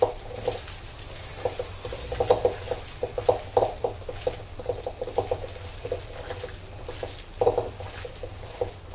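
Wet, irregular squelching of barramundi pieces being kneaded by hand in a steel bowl with a thick masala paste and rice flour, over a steady low hum.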